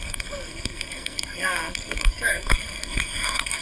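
Sharp taps, about one every half second in the second half, from heavy rain striking the GoPro camera's housing, with brief bits of voice in between.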